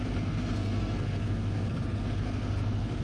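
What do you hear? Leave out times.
Single-engine light aircraft's piston engine and propeller running at low taxi power, a steady drone heard from inside the cockpit.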